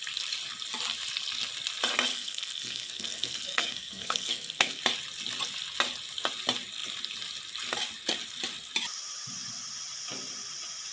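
Chopped onions sizzling in hot oil in a pan as they are sautéed, with a spatula stirring and scraping against the pan in quick clicks. Near the end the stirring stops and only the steady sizzle goes on.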